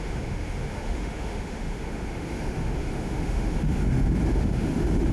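Sea waves breaking and washing on a rocky shore, with wind buffeting the microphone; the surge grows louder in the second half.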